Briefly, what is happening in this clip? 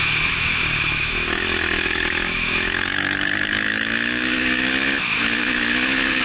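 Dirt bike engine heard from on board, revving up in rising sweeps and dropping back again and again as the bike accelerates and shifts, over a steady hiss.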